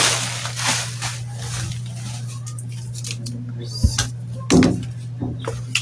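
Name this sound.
power adapter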